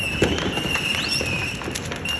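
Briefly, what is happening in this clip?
Fireworks popping and banging.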